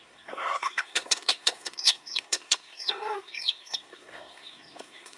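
Baby chick peeping over and over in distress after falling into water: short, high, downward-slurring peeps, with a lower, longer call about two and a half seconds in.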